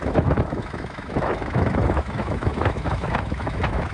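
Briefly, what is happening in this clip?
Scania 114C 340 tanker's 11-litre six-cylinder diesel engine idling.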